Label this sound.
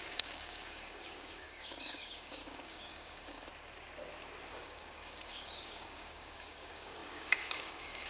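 frying pan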